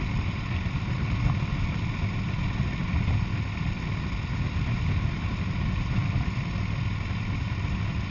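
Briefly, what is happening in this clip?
1929 Harley-Davidson JDH Two Cam's F-head V-twin running steadily under way, heard from the rider's seat. The old engine is running well.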